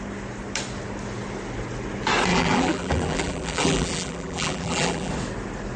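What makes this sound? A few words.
shelf bracket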